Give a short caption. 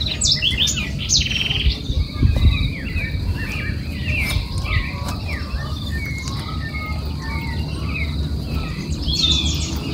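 Dawn chorus: many birds chirping and calling over one another, with a steady high insect-like whine running underneath.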